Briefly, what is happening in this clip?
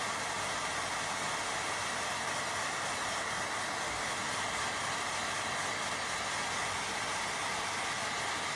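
Handheld hair dryer blowing steadily over a wet watercolour painting to dry the paint.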